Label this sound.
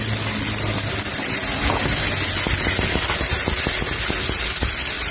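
frying food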